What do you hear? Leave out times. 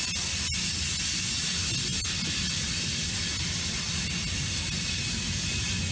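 Freight train of covered hopper cars rolling past.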